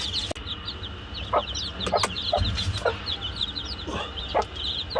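A group of young chicks peeping constantly, many short high chirps overlapping, with a few lower single clucks scattered among them.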